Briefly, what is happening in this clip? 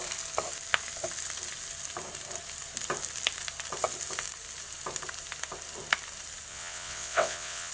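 Chopped garlic and shell-on prawns sizzling in a little oil in a frying pan, with a steady hiss. A wooden spatula stirs them, scraping and tapping the pan now and then.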